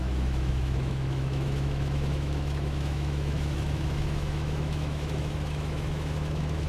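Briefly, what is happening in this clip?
Car driving in the rain, heard from inside the cabin: steady road and rain noise.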